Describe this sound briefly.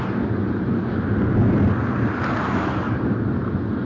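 Steady loud outdoor rumble with a constant low hum beneath it, and a few brief hissy swells.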